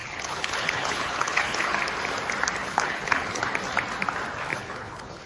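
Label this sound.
applause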